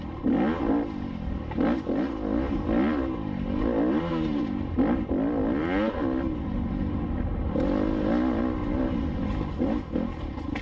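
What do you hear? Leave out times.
Enduro motorcycle engine revving hard and easing off over and over, its pitch rising and falling with the throttle, with scattered sharp knocks and clatter as the bike rides over rough trail.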